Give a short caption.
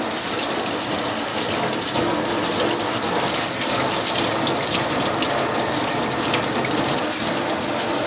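Kitchen tap running into a stainless steel sink while long burdock roots are scrubbed under the stream.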